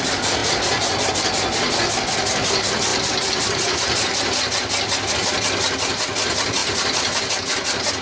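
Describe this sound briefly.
Motorized chaff cutter with a spoked flywheel running steadily and chopping green fodder stalks: a continuous mechanical whirr with a rapid, even chopping rhythm.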